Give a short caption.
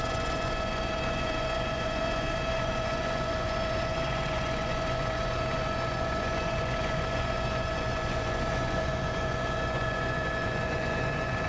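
Helicopter engine and rotor noise heard from inside the cabin: a steady loud din with a high whine.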